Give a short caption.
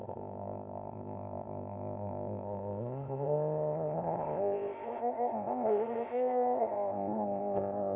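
600cc inline-four sport bike engine accelerating hard.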